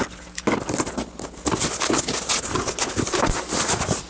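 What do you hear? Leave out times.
Cardboard box flaps being opened and a foam packing sheet lifted out: scattered rustling, scraping and tapping.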